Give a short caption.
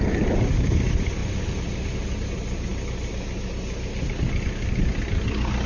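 Farmall 450 diesel tractor engine running, with the Allis-Chalmers All-Crop 66 pull-type combine it drives working behind it.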